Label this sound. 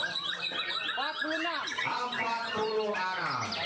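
songbird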